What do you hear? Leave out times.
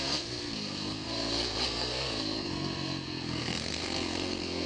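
Dirt-bike engine running under load on a rough trail, its pitch climbing and dropping again and again as the throttle opens and closes.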